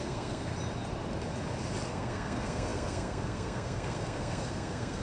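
Steady sound of a motorboat running through the water, with rushing water and wind noise on the microphone.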